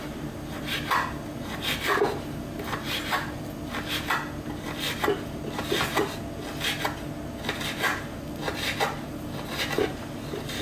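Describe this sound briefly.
Small kitchen knife cutting sun-dried tomatoes on a wooden cutting board.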